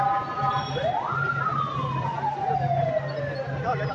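A wailing siren: a quick rise in pitch about a second in, then a slow fall over about three seconds, starting again at the very end. In the first second a steady chord of several tones sounds, over a continuous low hum.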